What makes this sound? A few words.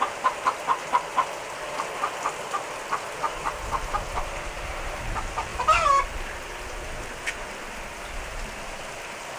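chicken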